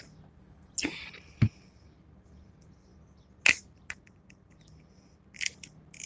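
Shellfish shells being cracked and peeled apart by hand, close to the microphone: a scattered string of sharp cracks and crackles at irregular intervals.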